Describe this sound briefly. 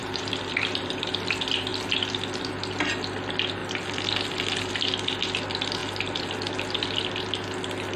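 Egg-battered eggplant frying in hot oil in a non-stick pan.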